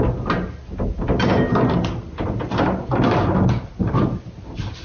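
A rear window panel being handled and worked into a UTV roll cage: a few scuffs, rubs and light knocks of the panel against the cage frame.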